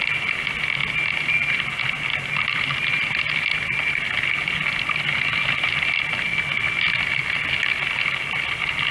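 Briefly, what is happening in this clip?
Model train running along the layout track: a steady high whine with rapid, irregular clicking of the wheels over rail joints and points.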